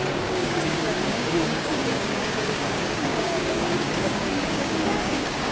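Steady rain falling, an even hiss with faint voices murmuring underneath.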